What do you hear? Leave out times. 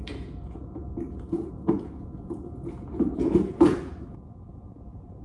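Small objects being handled and set down on a hard surface: a few sharp knocks with brief rustles in between.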